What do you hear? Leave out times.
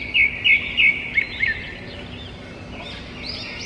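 Birds chirping in repeated bursts of quick, high notes.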